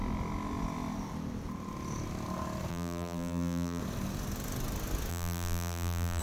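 Motorcycle engine running while riding through traffic, with a heavy rumble of wind and road noise on the microphone.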